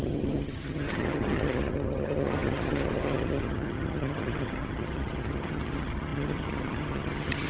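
Airflow buffeting the camera's microphone in flight under a tandem paraglider: a steady, fluttering rush of wind noise, deepest and strongest in the low range.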